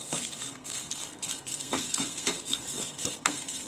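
Whole spices (cinnamon sticks, bay leaves, coriander seeds and peppercorns) being stirred with a spatula in a dry, oil-free nonstick kadai: irregular scraping and rattling of seeds and bark against the pan as they roast.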